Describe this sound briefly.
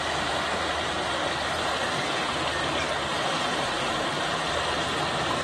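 Shallow river water flowing, a steady rushing babble, with a low rumble underneath that comes and goes.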